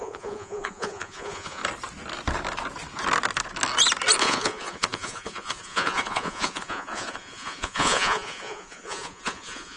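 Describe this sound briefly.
A weathered wooden fence gate rattling and knocking as it is worked open by hand, with repeated sharp clicks and clinks of its metal latch.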